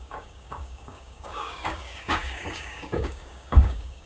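Running footsteps crunching on a gravel driveway, about two a second, growing louder as the runner comes closer, then a heavier thump near the end as he reaches the cabin doorway.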